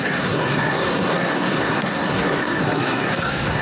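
Steady assembly-line noise with a few light clicks, and a short run of an electric screwdriver driving a screw into a plastic phone housing a little over three seconds in.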